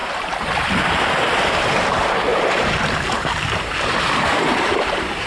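Small waves washing onto a sandy beach, the wash swelling about four seconds in, with wind rumbling on the microphone.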